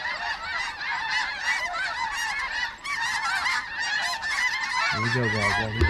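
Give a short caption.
A huge flock of snow geese calling overhead: a dense, continuous din of countless overlapping honks.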